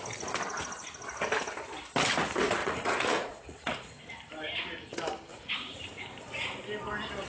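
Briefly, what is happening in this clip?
Skateboards on rough asphalt: wheels rolling and decks clacking against the ground several times.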